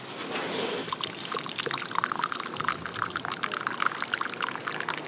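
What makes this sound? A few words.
pouring liquid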